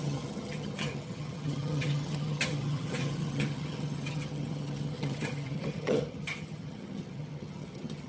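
Clicks and knocks of a plastic detergent jug and a front-load washer's plastic dispenser drawer being handled, with one louder knock about two-thirds of the way through, over a faint steady low hum.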